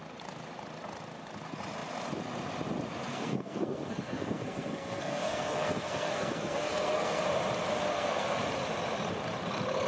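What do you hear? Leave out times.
Mack snowplow truck's diesel engine running under load as it pushes snow with its front plow.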